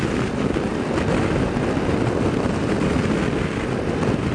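Steady wind rush on a helmet-mounted boom microphone while riding a Suzuki V-Strom 650 motorcycle at road speed, with the bike's running engine underneath.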